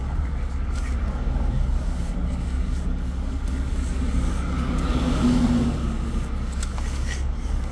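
Car engine idling, heard inside the cabin as a steady low rumble, with a few faint clicks near the end.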